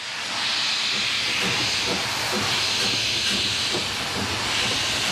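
Steady hiss of steam escaping from a steam locomotive, fading in quickly at the start.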